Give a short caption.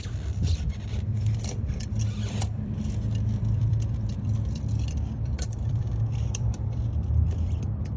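Steel tire-chain links clinking and scraping against each other and a lever tool as the side chain of a tractor tire chain is pulled tight to hook on a spring tensioner.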